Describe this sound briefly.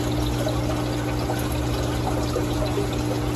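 Aquarium water running: a steady pouring trickle, as from a tank's filter or pump return, over a low steady hum.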